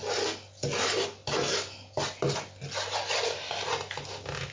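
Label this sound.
spatula scraping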